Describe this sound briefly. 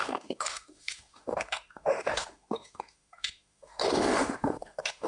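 Close-miked eating of mie ayam (yellow chicken noodles): wet chewing with many short mouth clicks, and a few longer slurps as noodles are drawn into the mouth.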